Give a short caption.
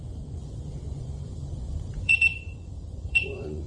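Begode A2 electric unicycle beeping.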